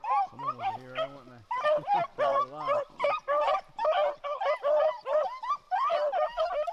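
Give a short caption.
A pack of beagles giving tongue on a rabbit track.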